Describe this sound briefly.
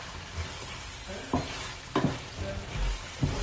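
Cooked penne tipped into a frying pan of hot sauce and stirred with a wooden spatula: the sauce sizzles while the spatula scrapes and knocks against the pan.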